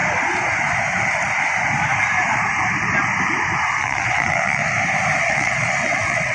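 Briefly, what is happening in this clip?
Steady rushing of water pouring over a small weir, an even hiss of falling water.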